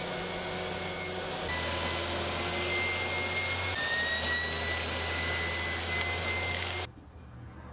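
Table saw running and cutting a thin plywood panel to size, a steady noise with a faint whine. It cuts off abruptly near the end.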